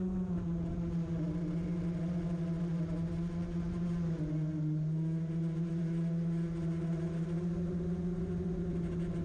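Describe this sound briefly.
Multirotor drone's electric motors and propellers buzzing steadily and loudly, the pitch dipping briefly now and then as the craft adjusts its flight.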